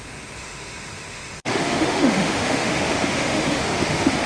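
Steady rushing noise of running water, which cuts in suddenly about one and a half seconds in and replaces a quieter hiss.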